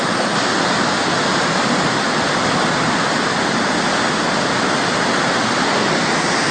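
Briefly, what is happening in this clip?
Fast white water rushing down a dam's concrete spillway chute: a loud, steady rushing noise with no change throughout.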